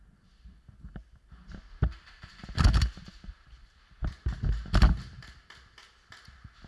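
Airsoft gunfire in two quick bursts of sharp cracks, about two and a half seconds in and again about a second and a half later, with scattered knocks from the camera and gear shaking.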